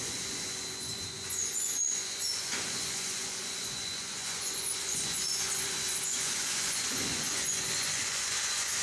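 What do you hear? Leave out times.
Rotating stainless-steel drum of a caramel popcorn machine running with caramel popcorn tumbling inside.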